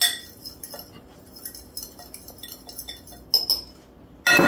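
A metal fork stirring a dry spice rub in a glass bowl: light scraping ticks and a few sharp clinks of fork on glass, then a louder clatter near the end.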